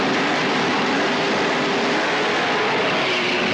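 A full grid of touring cars' engines revving together on the start line, many engines at once held at high, fairly steady revs while waiting for the flag to drop.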